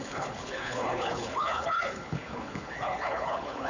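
Footballers shouting and calling to each other across the pitch during play: short, scattered voices heard from a distance over open-air background noise.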